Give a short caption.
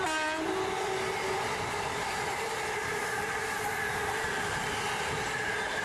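A train passing close by on the main line.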